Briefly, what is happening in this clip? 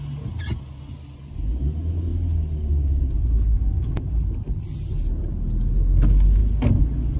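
Car driving, heard from inside the cabin: a steady low engine and tyre rumble on a wet road, with scattered clicks and taps.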